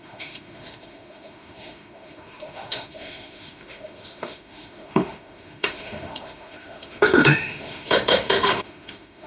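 A spatula stirring and scraping a thick minced-pork and curry-paste mixture in a stainless steel pot, with a few soft knocks. Near the end come several loud metal clanks in quick succession that ring on briefly: pot-and-lid or utensil-on-pot clatter.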